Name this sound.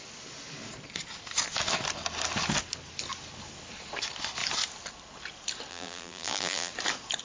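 chip chewing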